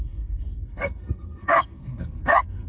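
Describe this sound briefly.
A Shetland sheepdog barking over and over in a car's cabin.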